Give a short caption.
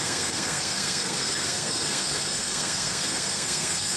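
A steady rushing noise that holds at one even level throughout, with no rhythm, pitch or breaks.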